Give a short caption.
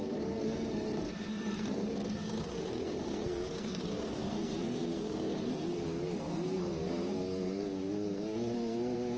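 Dirt bike engine heard from on board the bike while racing, its pitch rising and falling constantly with throttle and gear changes.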